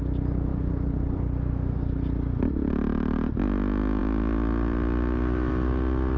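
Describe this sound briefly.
KTM 690 Duke single-cylinder engine through an Akrapovic exhaust, ridden hard, its pitch climbing again and again as it accelerates through the gears.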